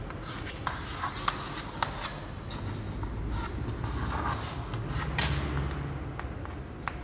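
Chalk on a chalkboard as digits are written: a quick, irregular run of short taps and clicks with brief scratchy strokes between them.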